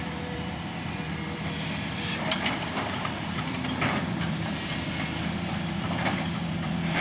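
Hydraulic excavator's diesel engine running steadily as it demolishes a brick building, with several crashes and clatters of falling masonry and debris, the loudest near the end.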